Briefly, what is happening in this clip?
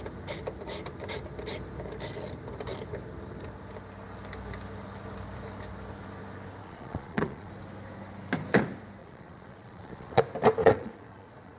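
Hand ratchet turning a 10 mm nut off, a quick run of about a dozen clicks.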